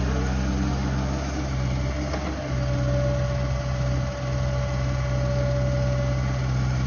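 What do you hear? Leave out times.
CAT 305.5E2 mini excavator's diesel engine running steadily under hydraulic load as it digs soil and swings it into a dump truck, its note dipping briefly a few times.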